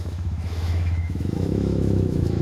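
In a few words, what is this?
vehicle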